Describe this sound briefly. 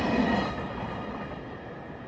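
An EH500-hauled freight train of tank wagons passing over a level crossing, its wheels clattering over the rail joints.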